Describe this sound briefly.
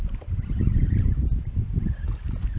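Wind buffeting the microphone on a kayak, with scattered knocks and rattles of fishing gear being handled in the boat.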